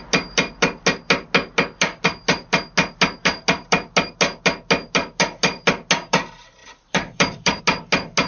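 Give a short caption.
Hand hammer striking a red-hot iron arrowhead socket over a metal rod.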